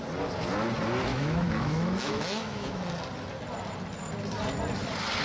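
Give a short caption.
Several banger racing cars' engines revving up and easing off again and again as they drive on a loose shale track, with short knocks and clatters among them.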